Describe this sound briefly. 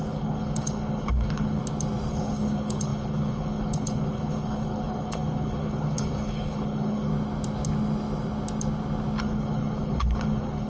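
Scattered clicks of a computer keyboard and mouse, with a few louder taps among them, over a steady low hum.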